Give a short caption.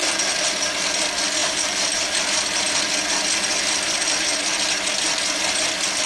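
Small Chinese metal lathe running steadily while a carbide insert tool turns a steel bar; the motor and gearing give a steady whine of several held tones over a continuous hiss of cutting.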